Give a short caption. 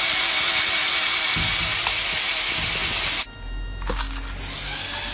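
Lego Technic drag car's electric motor and gear train running at full speed, a steady high whine and whirr, with the car held in the hand so the drive spins freely.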